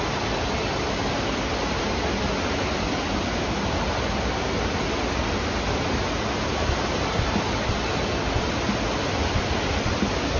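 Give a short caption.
Steady roar of rushing water from a sheet-wave surf simulator, water pumped fast up its padded slope.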